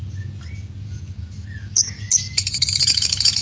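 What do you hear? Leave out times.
Masked lovebird calling.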